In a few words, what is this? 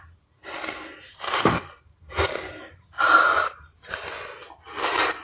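breathing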